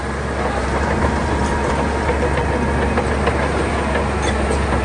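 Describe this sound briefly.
Heavy diesel earthmoving machinery working.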